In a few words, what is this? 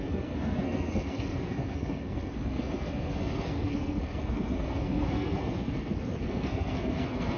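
train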